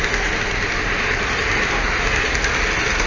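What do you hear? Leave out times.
Steady rolling noise of an N-scale model train running on Kato Unitrack, picked up by a mini camera riding on the train, with faint clicks scattered through it.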